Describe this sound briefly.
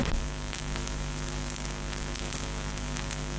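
Vinyl record surface noise in the lead-in groove before the first track: scattered clicks and crackle over a faint steady hum.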